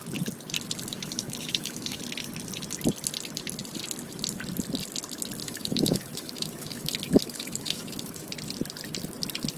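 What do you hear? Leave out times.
Steady stream of water pouring from a Mako Pro Skiff's open hull drain and splashing onto pavement in a continuous patter. It is water trapped inside the hull, a fault the owner says needs fixing.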